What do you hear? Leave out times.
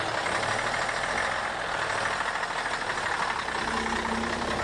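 Diesel engine of a vintage Southdown Leyland Titan PD3 open-top double-decker bus running and pulling away, a steady low rumble.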